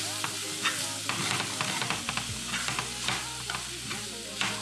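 Plant-based ground meat sizzling in a hot frying pan while a wooden spatula stirs it, with repeated, irregular scraping strokes against the pan as the meat sticks a little.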